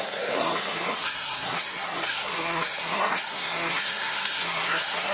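TAIMES large-format solvent inkjet printer running: a steady hum under irregular knocks and clacks.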